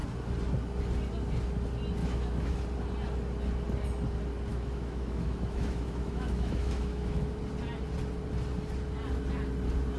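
Inside a Volvo B5LH hybrid double-decker bus on the move: the four-cylinder diesel engine gives a steady low drone, with a constant whine over it and occasional rattles from the body and fittings.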